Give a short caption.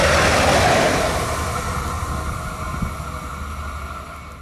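Train passing on the line.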